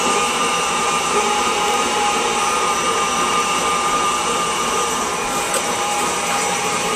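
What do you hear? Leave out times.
Electric tilt-head stand mixer running at a steady speed, mixing brownie batter in its stainless steel bowl: an even motor hum with a steady whine.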